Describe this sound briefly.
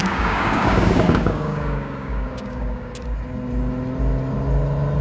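Supercar engine accelerating hard past.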